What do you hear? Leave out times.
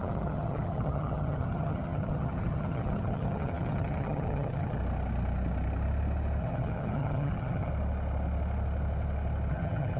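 Mahindra 275 DI tractor's three-cylinder diesel engine running steadily under load while driving a rotavator through the soil.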